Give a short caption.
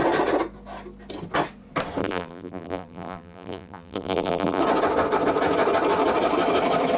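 Wood rasp shaping the curved wooden handle of a shop-made kerfing plane held in a vise. It goes in runs of coarse scratching strokes with short pauses.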